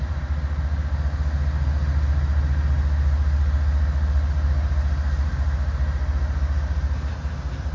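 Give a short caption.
Canadian National diesel freight locomotives rumbling at low throttle as the train creeps forward.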